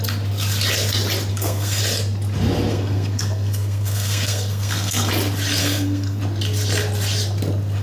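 Watermelon being bitten and chewed fast, with wet crunches, sucking mouth noises and light clicks of rinds on plates, picked up close by a clip-on microphone; one sharp click about four and a half seconds in. A steady low hum runs underneath.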